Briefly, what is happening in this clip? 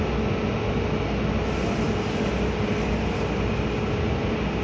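Steady hum and whir of a stationary Kintetsu limited express train's on-board equipment, with a constant mid-pitched tone, heard on an enclosed station platform.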